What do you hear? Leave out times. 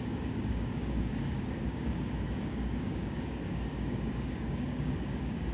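Metro E Line light-rail train running, heard from inside the car: a steady low rumble of wheels on rails.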